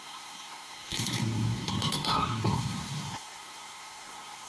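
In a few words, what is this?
sizzling butter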